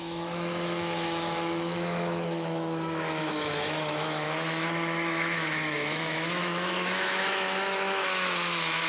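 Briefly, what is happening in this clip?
Compact diesel pulling tractor (HABA Deer) running flat out under full load as it drags a weight-transfer sled.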